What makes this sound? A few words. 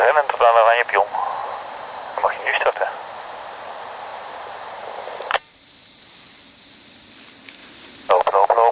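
radio voice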